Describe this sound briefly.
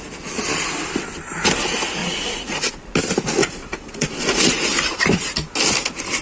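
Cardboard shoe boxes being handled: sliding and scraping.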